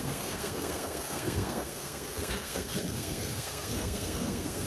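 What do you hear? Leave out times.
Tour speedboat running fast on open sea: wind buffeting the microphone over the rush of water and the steady drone of the engine.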